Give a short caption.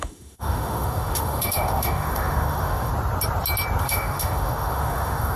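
Small bell on a fishing rod tip jingling in irregular light clinks as a fish pulls the rod tip down, over steady wind noise on the microphone.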